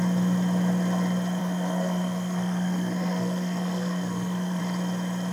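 Shop-built minimill running with a steady low hum from its variable-speed motor and belt-driven TAIG headstock spindle, as a 4-flute 3/8-inch end mill takes a light finishing pass across aluminium.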